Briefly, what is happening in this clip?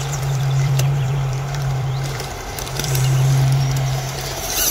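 RC crawler's electric motor and drivetrain humming in several bursts as the throttle is fed on and off.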